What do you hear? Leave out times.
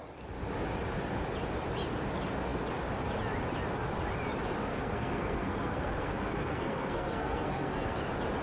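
Steady rush of flowing river water, with a small bird singing three runs of quick, high, repeated chirps over it.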